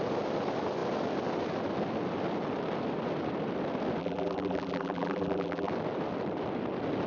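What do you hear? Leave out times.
Steady rush of wind and water heard from a moving boat, with wind blowing on the microphone.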